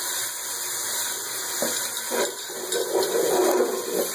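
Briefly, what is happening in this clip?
Onions, green chillies and tomatoes frying in oil in a metal pot, a steady sizzle on a lowered flame.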